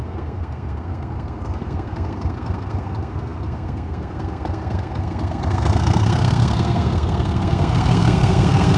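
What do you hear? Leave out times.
Two Class 37 diesel locomotives with English Electric V12 engines working hard as they pull away.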